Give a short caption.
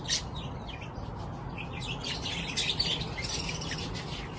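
Budgerigars chirping and chattering.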